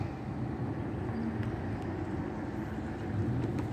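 A steady low rumble of a vehicle engine running nearby, with a few faint ticks.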